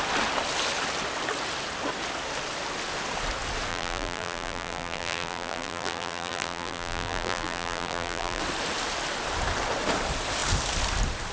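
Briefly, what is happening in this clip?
Sea water rushing and splashing around concrete pier pilings and lapping against jetty rocks.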